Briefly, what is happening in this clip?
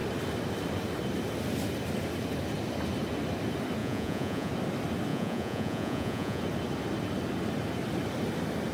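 Steady rushing roar of a swollen river, its fast, high water running continuously.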